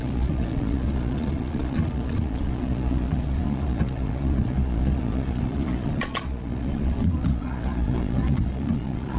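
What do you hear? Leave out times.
Scattered clicks and light metallic rattles from hands and a nut driver working the steel band clamps of a rubber coupling on a PVC vent pipe, over a steady low hum.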